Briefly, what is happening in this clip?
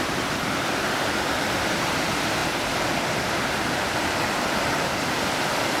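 Waves breaking on a sandy beach.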